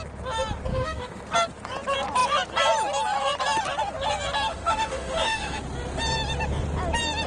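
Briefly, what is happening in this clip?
A flock of whooper swans calling: many short, honking calls overlapping one another, with a steady low rumble underneath.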